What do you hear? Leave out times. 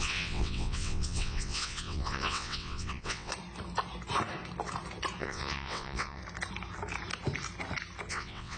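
A dog chewing and eating raw chicken: a dense, unbroken run of wet smacks and crunches.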